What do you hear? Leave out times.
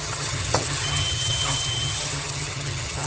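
Egg fried rice sizzling in hot oil in a frying pan while a spatula stirs and tosses it.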